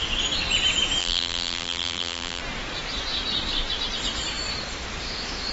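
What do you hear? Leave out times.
Small birds chirping and trilling, with many short high calls overlapping over a steady hiss.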